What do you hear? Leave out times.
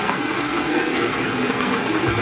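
Bathroom sink tap running steadily.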